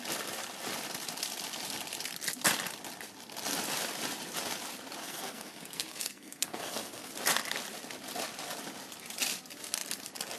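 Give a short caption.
Clear plastic wrappers of squishy toys crinkling in irregular bursts as the packets are picked up, shifted and set down.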